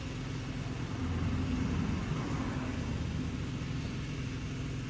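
Low, steady rumble of a motor vehicle's engine, swelling between about one and three seconds in and then easing back.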